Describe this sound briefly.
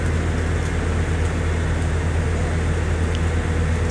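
Heavy diesel engine running steadily at a low drone.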